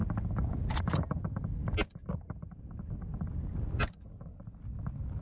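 Four gunshots: two close together about a second in, one at about two seconds and one about four seconds in. Under them a vehicle engine runs steadily.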